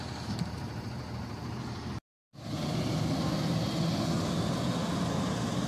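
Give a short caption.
Garbage truck's diesel engine running loud as the truck pulls away down the street, its pitch rising a little.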